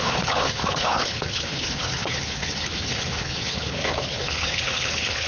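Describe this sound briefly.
Pieces of carp frying in mustard oil in a wok, a steady loud sizzle.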